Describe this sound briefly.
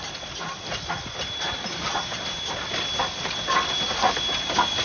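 McCloud River Railroad No. 25, an Alco 2-6-2 steam locomotive, rolling past close by with its coaches: wheels and running gear clicking and knocking over the rail joints above a low rumble, with a steady hiss of steam. It grows louder as the engine comes alongside.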